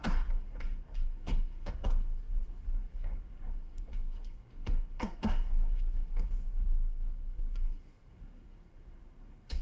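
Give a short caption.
Irregular clicks and light knocks of small plastic and metal parts being handled as a graphics card's cooler header cables are plugged in.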